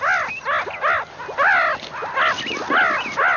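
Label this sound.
meerkat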